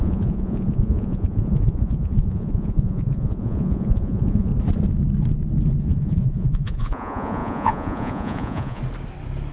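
Volvo V60 Polestar's road and engine noise heard inside the cabin at about 55 mph, a loud steady low rumble. About seven seconds in the rumble falls away sharply and a hiss takes over for about two seconds as the car brakes hard for a stopping test.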